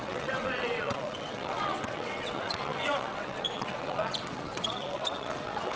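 A basketball bouncing on a hard court in a few irregular thuds, amid players' and spectators' voices and shouts.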